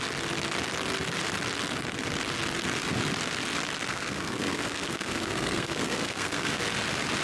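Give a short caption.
Steady heavy rain falling, a dense hiss with many individual drops ticking close by.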